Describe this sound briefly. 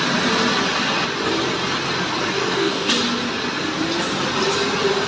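Komatsu FD70 diesel forklift running under load, its engine note rising and falling repeatedly as it manoeuvres and lifts. A few sharp metallic clanks sound now and then over steady factory machinery noise.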